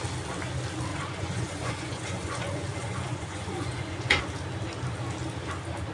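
Bhatura deep-frying in hot oil: steady sizzling and bubbling with small crackles as oil is spooned over it with a wire skimmer. A single sharp click a little past three and a half seconds in.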